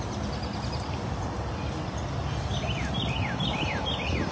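Outdoor background noise with a steady low rumble, and a bird singing a quick run of about six short, descending whistled notes a little past halfway. The sound cuts out for a moment at the very start.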